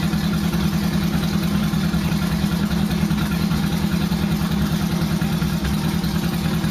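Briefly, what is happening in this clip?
A 1977 Honda Gold Wing GL1000's flat-four engine idles steadily through a homemade exhaust.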